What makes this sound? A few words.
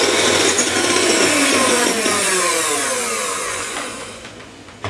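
hand mixer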